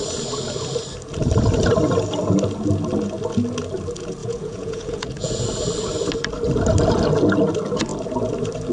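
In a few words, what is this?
bubbles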